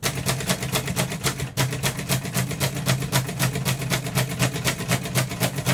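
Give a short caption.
Keys of an 1892 Chicago No. 1 type-sleeve typewriter being typed, sharp irregular clacks at a varying pace.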